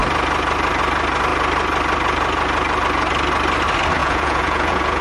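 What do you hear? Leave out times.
Steady engine running.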